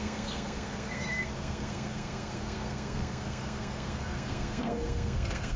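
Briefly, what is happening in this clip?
Car engine running steadily with a low hum.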